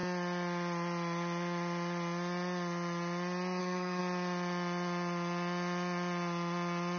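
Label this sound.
chainsaw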